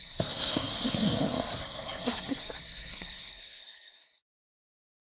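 Crickets chirring in a steady high trill, with a few soft low knocks underneath; it cuts off abruptly about four seconds in, leaving silence.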